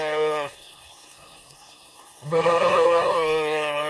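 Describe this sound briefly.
Sheep bleating.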